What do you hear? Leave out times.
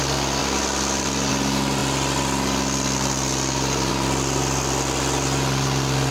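Modified Swaraj 855 tractor's three-cylinder diesel engine running at steady high revs under heavy load as it pulls forward through soft dirt, with crowd voices behind it.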